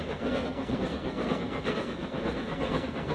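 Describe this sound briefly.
Steam locomotive hauling a passenger train past, with a rapid beat of exhaust and the clatter of coach wheels over the rail joints.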